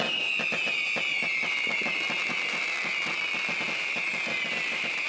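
A 14 mm, 225-shot consumer fireworks cake firing in rapid succession: dense popping and crackling with a loud, continuous high whistle that slowly falls in pitch.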